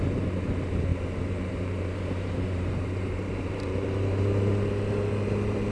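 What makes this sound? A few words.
motorcycle engine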